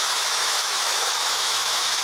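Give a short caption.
Marx toy trains rolling on metal track: a steady, even hiss of wheels on the rails and running motors.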